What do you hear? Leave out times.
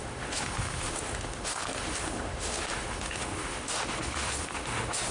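Footsteps on a path, short scuffing steps at an uneven pace, with faint voices in the background.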